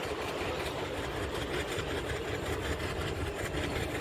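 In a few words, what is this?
steam whistle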